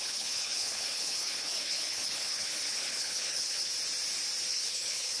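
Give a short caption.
Multiblade block cutter's diamond saw blades cutting a granite block under water spray: a loud, steady, high-pitched screech over a hiss.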